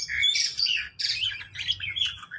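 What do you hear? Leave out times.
A mixed flock of caged lovebirds and other small cage birds calling together: shrill chattering and squawks in bursts, broken by short pauses.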